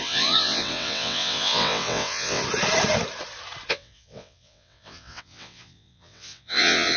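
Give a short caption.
Arrma Talion 6S RC truggy's brushless motor and drivetrain whining, rising and falling in pitch as it revs, over a rush of noise from the tyres churning loose dirt.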